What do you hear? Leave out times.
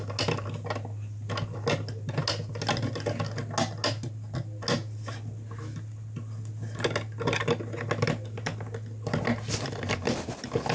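Plastic Lego bricks clicking and snapping together by hand during a build, with many irregular sharp clicks and some rustling of pieces.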